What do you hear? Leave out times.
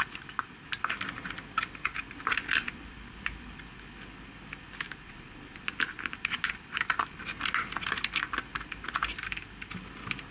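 Hard plastic clicks and rattles from a toy car's plastic battery compartment cover being handled and fitted into place, coming in scattered clusters of sharp taps.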